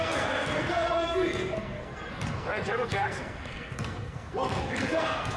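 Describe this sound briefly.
A basketball being dribbled and bouncing on a gym floor, with people talking in the background throughout.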